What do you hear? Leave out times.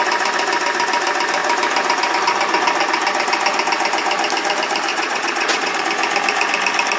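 Olds & Sons Huxtable hot air (Stirling) engine running at speed: a fast, even mechanical clatter from its piston, linkage and flywheel.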